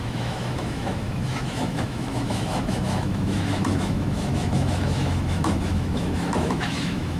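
Fingertips rubbing and pressing a thin card cladding strip onto glued model roof trusses, with a few small clicks, the clearest about 3.5 and 5.5 seconds in. A low steady hum runs underneath.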